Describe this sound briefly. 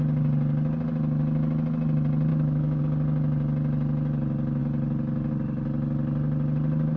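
International 9400 heavy truck's diesel engine running steadily under load, heard from inside the cab.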